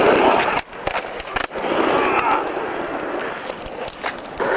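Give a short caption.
Skateboard wheels rolling on rough asphalt, broken now and then by sudden knocks and breaks as the board is popped and landed in flatground tricks.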